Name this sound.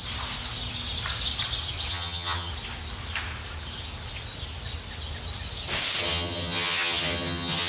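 ambience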